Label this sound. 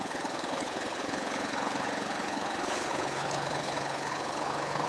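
motorcycle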